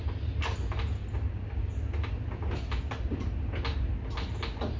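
A GY6 125cc scooter engine being tried for a start without catching: a steady low hum with scattered clicks and knocks. The engine was brought in overfilled with oil and would not start.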